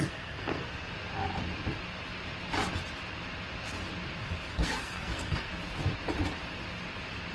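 A cardboard mini-helmet hobby box being handled and opened by hand: scattered short taps, knocks and scrapes of cardboard, the sharpest one a little past the middle. A steady low hum sits underneath.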